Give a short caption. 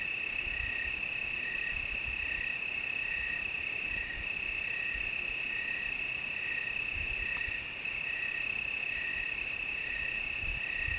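Crickets chirping in a chorus.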